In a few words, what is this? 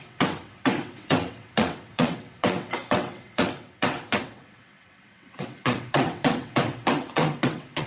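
hammer and power saw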